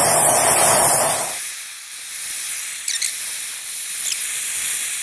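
Superheated steam, so hot it is nearly dry, hissing loudly as it jets from the end of a pipe coil heated in a wood fire. About one and a half seconds in, the hiss drops sharply to a much fainter high hiss.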